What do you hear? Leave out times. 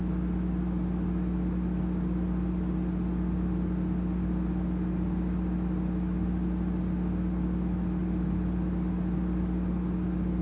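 Steady mechanical hum with a low drone and faint hiss, unchanging throughout, with no footfalls or knocks from above.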